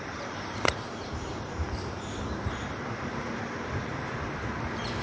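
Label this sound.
birds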